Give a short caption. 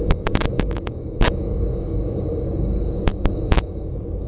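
Cockpit noise of an L-29 Delfín jet trainer on its final approach glide.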